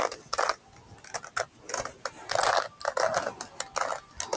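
Rubik's Cube being turned quickly by hand: the plastic layers click and rattle in irregular bursts.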